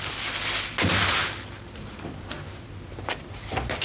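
A hiss, then a sudden loud bang about a second in that dies away over about half a second, followed by a few faint clicks.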